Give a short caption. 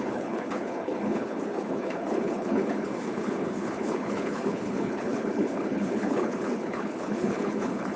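Passenger train running along the track, heard from inside the carriage.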